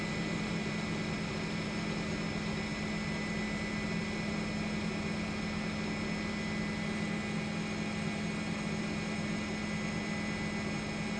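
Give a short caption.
Steady aircraft engine drone heard from inside the aircraft's cabin, an even hum with constant tones that does not change.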